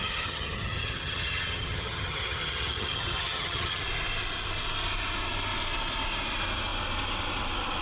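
A steady distant engine drone, its pitch slowly falling, over low wind rumble on the microphone.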